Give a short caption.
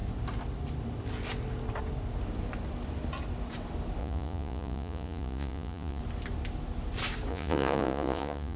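Car parts and hand tools being handled during an under-car install: a few light clicks.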